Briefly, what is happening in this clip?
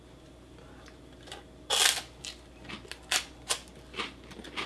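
A bite into a crispbread topped with luncheon meat.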